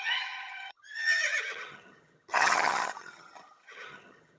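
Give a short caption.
Horse whinnying and neighing.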